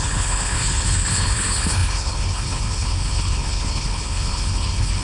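Steady white-noise static from a ghost-hunting spirit box, over a low steady hum; the upper part of the hiss thins out about two seconds in.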